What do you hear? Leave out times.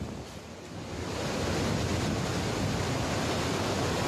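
Hurricane-force wind and driving rain in a loud, steady rush, buffeting the microphone.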